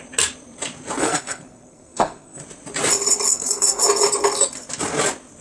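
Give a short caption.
Hand tools on the metal hub of a homemade five-cylinder radial engine during disassembly.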